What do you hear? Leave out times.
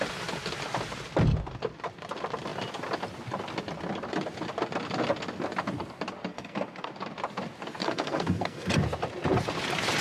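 Steady rain pattering on a car, with many short sharp drop hits.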